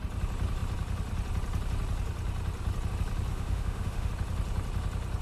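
Moto Guzzi V7 Stone motorcycle's air-cooled transverse V-twin engine running steadily.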